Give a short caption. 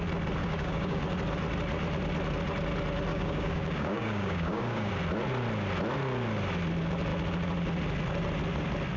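Formula Easter single-seater race car engine, heard onboard close to the microphone, running at low, steady revs.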